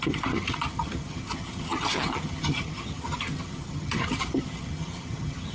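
Light clicking, tapping and scraping on a cardboard cat play box, coming in three short flurries, as a cat teaser wand is worked through its holes and a cat paws at it.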